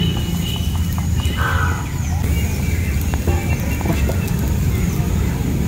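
Birds chirping in the background over a steady low rumble, with a few faint clicks.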